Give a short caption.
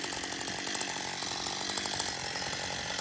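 Two-stroke chainsaw running at low speed.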